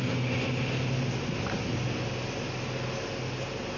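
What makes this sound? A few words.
motor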